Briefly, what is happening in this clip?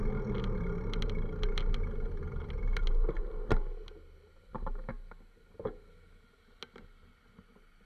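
Wind buffeting and rolling rattle on a camera riding on a moving bicycle.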